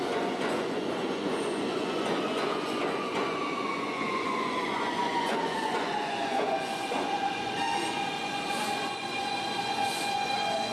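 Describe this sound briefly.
New York City Subway train running into the station, with steady wheel-on-rail noise and clicking over rail joints.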